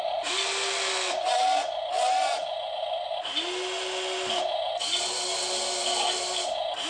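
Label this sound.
RC excavator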